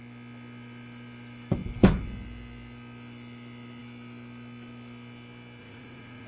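A steady low hum, broken about two seconds in by two heavy thumps a third of a second apart; the second is louder and rings on briefly.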